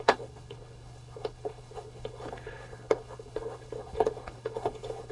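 Small, irregular clicks and scratches of a precision screwdriver working screws loose on a computer's liquid-cooling unit, over a faint steady low hum.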